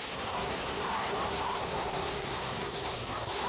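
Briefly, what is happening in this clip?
Steady rushing hiss of falling water, like a waterfall or rain.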